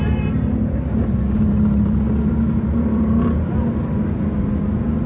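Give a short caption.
A car's engine and road noise heard from inside the cabin while driving: a steady low rumble, with a few brief higher sounds from the traffic around it.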